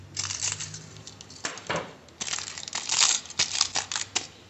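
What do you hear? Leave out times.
Scissors snipping through folded aluminium foil, with the foil crinkling as it is handled.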